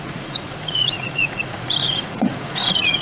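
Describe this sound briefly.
Cockatiel chicks chirping in a nest box.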